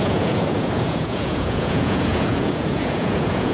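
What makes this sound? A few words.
ocean waves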